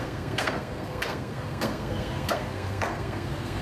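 Butcher's cleaver chopping beef on a block in a steady rhythm, six sharp strokes about 0.6 s apart, over a steady low market hum.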